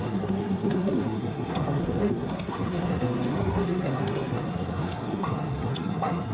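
Electric articulated tram passing close by: a steady low hum and rolling noise that drops away about two seconds in, leaving the rumble of street traffic. Faint ticks recur about once a second.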